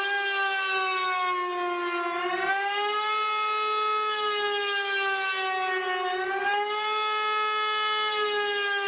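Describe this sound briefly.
A siren wailing.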